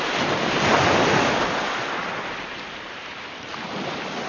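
Ocean waves washing, swelling about a second in and then slowly easing off.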